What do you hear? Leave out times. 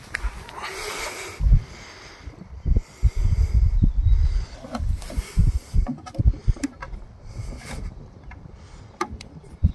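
Wind buffeting the microphone in irregular gusts of low rumble, with short lulls, and a few light handling clicks.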